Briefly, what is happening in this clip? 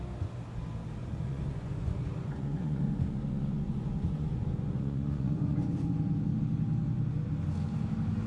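Bus engine and road noise heard from inside a moving bus, a steady low rumble.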